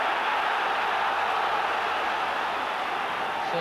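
Large football stadium crowd making a steady, loud noise that holds evenly throughout.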